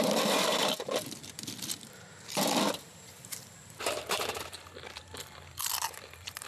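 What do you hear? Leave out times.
Crisp fried rose cookies (achu murukku) being bitten and chewed: irregular crunches and snaps.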